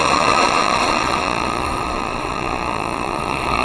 LAiguillon-sur-Mer, France - Like a child, listen to the sea into a shell
The sea, listened into a sea snail.